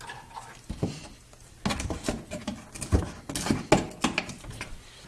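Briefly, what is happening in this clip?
Irregular light clicks, taps and rustles of hands handling the plastic fog light housing and fender liner behind a pickup's front bumper.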